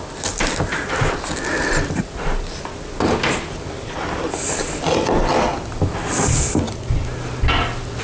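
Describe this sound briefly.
Knife and pie server clicking, knocking and scraping against the pie dish as a slice of frozen ice cream pie is cut and lifted out.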